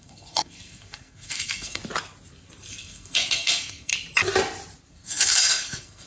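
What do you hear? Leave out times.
Small plastic glitter tubes and pots being handled, shaken and opened by hand: a string of irregular clicks, rattles and scrapes of plastic lids and containers.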